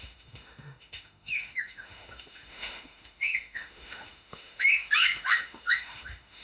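Husky puppies squealing in short, high, falling whimpers: one about one and a half seconds in, another about two seconds later, then a quick run of louder ones about five seconds in.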